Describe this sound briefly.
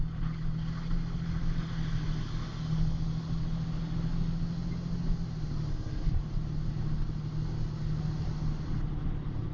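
Car being driven, heard from inside the cabin: a steady low engine drone under road and tyre noise.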